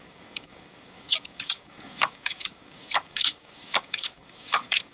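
Magic: The Gathering cards being handled, a faint run of irregular light clicks and snaps as cards are slid and flicked against each other, starting about a second in.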